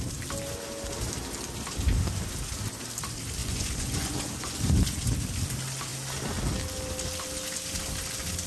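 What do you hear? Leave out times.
Heavy rain falling steadily, with low rolls of thunder swelling up several times.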